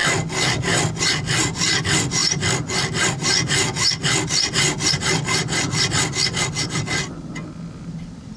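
Hacksaw blade sawing back and forth in the slot of a small slotted metal screw head, cleaning out a rust-pitted slot. Quick short strokes, about five a second, stopping about six and a half seconds in.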